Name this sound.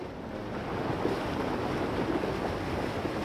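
water splashing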